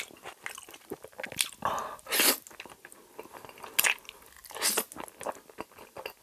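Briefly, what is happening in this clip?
Close-miked chewing of a mouthful of steak: a steady run of wet mouth noises with many sharp, irregular clicks.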